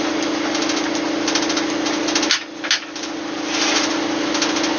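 Oneway 2436 lathe tailstock being pushed along the cast-iron bed, scraping and dragging instead of gliding, with two sharp knocks about halfway through. It slides badly because it is riding on debris left on the bed and in the tailstock's underside. A steady hum runs underneath.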